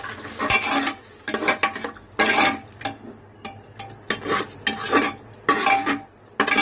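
Metal ladle scraping and stirring a thick masala paste in an aluminium pressure cooker, metal rubbing on metal in repeated strokes. The masala is being fried down after water was added.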